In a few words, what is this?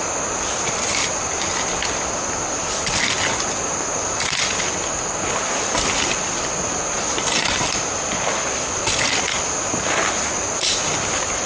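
chopping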